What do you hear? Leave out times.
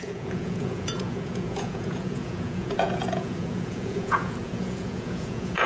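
Eggs cracked against the rim of a ceramic bowl: scattered sharp taps and clicks.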